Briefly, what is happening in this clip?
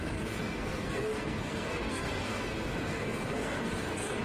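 Norfolk Southern coal gondola cars rolling past: a steady rumble and clatter of steel wheels on the rails, with faint steady high tones above it.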